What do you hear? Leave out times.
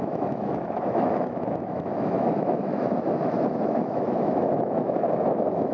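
Steady rush of wind on the microphone while riding a Honda CBR250R motorcycle at speed, with the bike's engine and road noise underneath.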